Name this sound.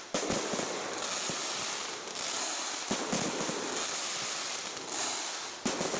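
fireworks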